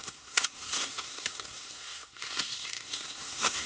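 Bubble wrap and clear plastic packaging crinkling and rustling as it is handled and pulled away from a vinyl LP. The sound comes in irregular crackles, with a brief lull a little past halfway.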